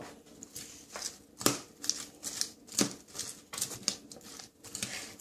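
Salad of iceberg lettuce and chopped vegetables being tossed by hand in a stainless steel bowl: irregular rustling and light knocks, the strongest about one and a half seconds in and about three seconds in.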